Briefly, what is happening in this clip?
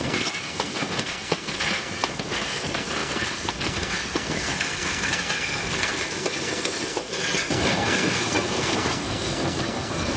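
Steam locomotive running, heard from the footplate: a steady clatter and rumble of the engine and wheels on the rails.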